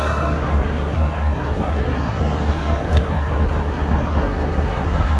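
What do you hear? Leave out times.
City street ambience: a steady low rumble of traffic and outdoor noise.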